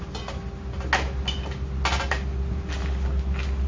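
Handling noise: a few irregular clicks and taps as a small desktop tripod stand and condenser microphone are fitted together and set down on a table, over a steady low hum.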